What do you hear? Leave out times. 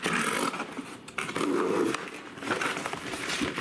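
A cardboard product box being opened and unpacked by hand: cardboard flaps and an inner cardboard insert scraping, rustling and knocking, with many short clattery handling sounds.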